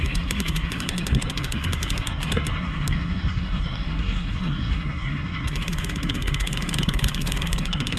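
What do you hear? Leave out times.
Outboard motor running steadily at slow trolling speed, a low even drone, with a few sharp knocks now and then.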